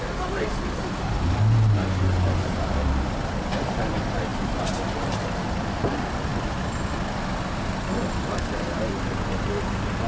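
Town-centre road traffic: cars driving past a junction, with a louder low rumble for a second or two about two seconds in as a vehicle passes close. A single sharp click sounds about six seconds in.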